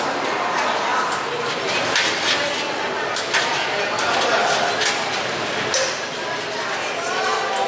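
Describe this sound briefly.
Overlapping chatter of adults and small children talking in a large echoing hall, with scattered light clicks and knocks.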